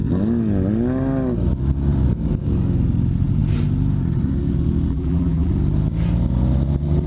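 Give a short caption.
Suzuki GSX-R sportbike's inline-four engine, heard from the rider's seat, with wind noise throughout.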